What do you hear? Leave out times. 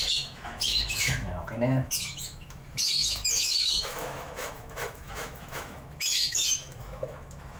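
A metal spoon stirring a powdered vitamin and dextrose mix in a plastic jar, clicking and scraping rapidly against its sides.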